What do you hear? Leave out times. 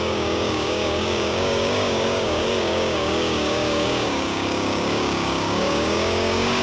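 Mini modified pulling tractor's engine running at full throttle while dragging the weight-transfer sled down the track.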